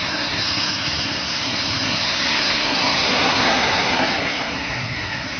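Isuzu Elf minibus passing close by on a wet road: its diesel engine and the hiss of its tyres on wet asphalt swell as it approaches, peak about three and a half seconds in as it goes past, then fade away.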